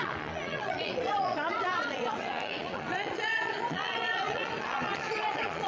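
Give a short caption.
Many overlapping voices of spectators and players chattering and calling out across a school gymnasium, with a few short thuds mixed in.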